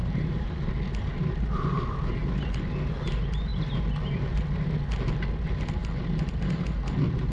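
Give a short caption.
Steady low rumble and wind noise from a bicycle-mounted microphone on a road bike climbing a steep mountain road.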